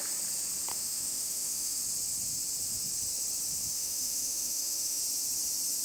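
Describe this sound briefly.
A steady, high-pitched chorus of insects shrilling without a break, with a few faint clicks.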